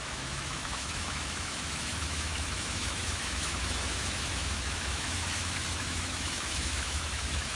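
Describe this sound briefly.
Steady rushing, hissing wash of water with a low rumble underneath, as a car drives through a flooded street.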